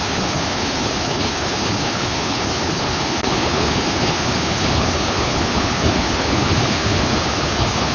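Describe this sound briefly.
Mountain waterfall pouring over rock into a pool.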